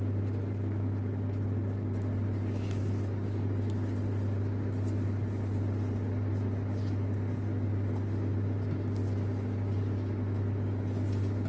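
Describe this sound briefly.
A steady low hum, the loudest sound, with faint, scattered crinkles and scrapes of paper being folded and creased by hand.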